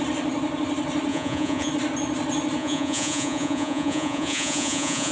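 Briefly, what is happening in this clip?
Paint spray gun hissing in repeated bursts as its trigger is pulled and released, spraying clear coat onto a car's door jambs, over a steady low hum.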